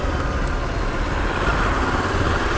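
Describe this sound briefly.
Motorcycle engine running while riding at low speed, with heavy wind noise rumbling on the microphone.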